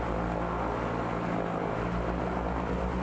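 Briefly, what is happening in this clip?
Diamond DA42 twin's propeller engines running steadily while the aircraft taxis, heard from inside the cabin.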